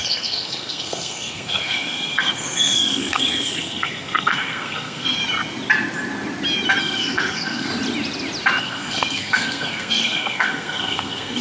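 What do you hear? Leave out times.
Wild turkey hen calling.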